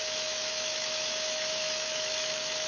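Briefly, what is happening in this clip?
CO2 laser cutting machine running while it cuts acrylic: a steady, loud hiss of machine noise.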